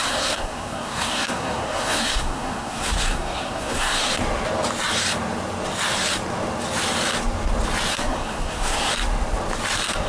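A grooming brush stroked repeatedly through a cat's fur, a soft rasping swish about once or twice a second, with a single sharp click about three and a half seconds in.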